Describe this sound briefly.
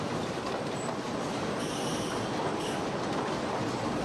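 A train running on the rails.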